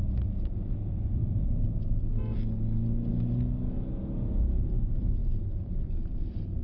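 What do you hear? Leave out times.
Steady low rumble of engine and road noise inside a moving car's cabin.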